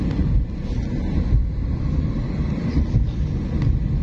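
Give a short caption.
Steady low rumble of a moving car, with wind buffeting the microphone.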